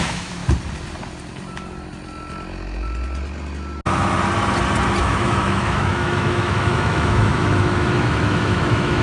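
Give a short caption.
A chainsaw idling faintly.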